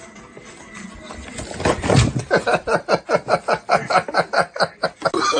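A loud sudden sound a little after two seconds in, followed by a person's rapid, rhythmic laughter, about five bursts a second, that stops shortly before the end.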